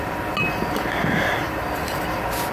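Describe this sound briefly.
Small plastic toy figurines clicking and tapping against a plate and a wooden tabletop as they are handled. The clicks are scattered, a few at a time.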